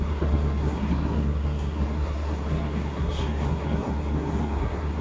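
Steady low rumble of road and engine noise inside a car's cabin while driving at freeway speed.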